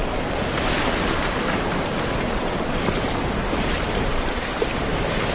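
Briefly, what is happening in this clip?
Small ocean surf waves breaking and washing in over the shallows: a steady rush of water.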